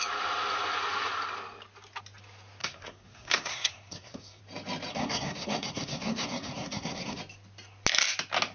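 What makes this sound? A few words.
hacksaw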